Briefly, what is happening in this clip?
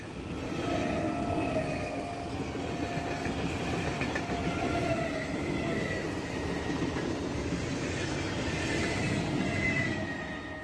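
An electric multiple-unit local train passes close by.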